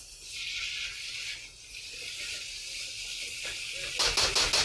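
Food frying in a wok with a steady sizzle while a utensil stirs it. Near the end the utensil is knocked sharply against the wok four times in quick succession.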